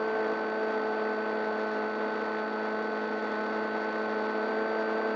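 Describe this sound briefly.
Electric motor and propeller of an RC foam plane, heard from a camera on the airframe, running at a steady high-pitched whine in cruising flight over a constant hiss.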